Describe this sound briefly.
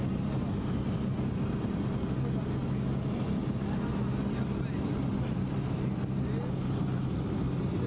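Small single-engine propeller plane's engine and propeller running steadily at high power through the takeoff roll and climb, a constant drone with a low hum, heard from outside the cabin under the wing.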